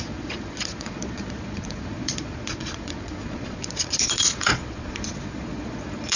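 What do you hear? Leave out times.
Irregular clicks and small metallic clinks of a baitcasting reel's small metal parts being handled.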